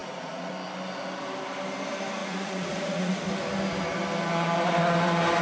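Small racing kart engines running as a pack of junior karts races past, with a steady engine note that grows louder over the last few seconds.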